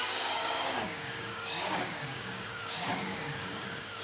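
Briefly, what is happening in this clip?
Numatic Henry HVR200-12 vacuum cleaner on its high setting, driving an air-driven Airo turbo brush over carpet.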